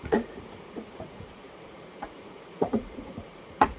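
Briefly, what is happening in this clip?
Chopping.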